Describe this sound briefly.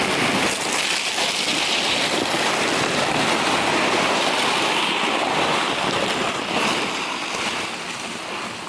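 A sled loaded with gear dragged over snow, its bottom scraping along with boots crunching in the snow.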